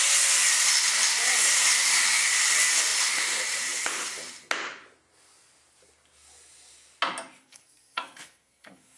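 A power grinder grinding steel, running steadily and then dying away about four seconds in, ending in a click. After that come a few short, separate scraping strokes on wood.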